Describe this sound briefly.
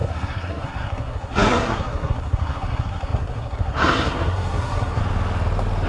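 KTM 250 Adventure's single-cylinder engine running steadily under way on an off-road trail, heard through a helmet-mounted camera with a haze of wind and riding noise. Two brief louder rushes of noise come late on.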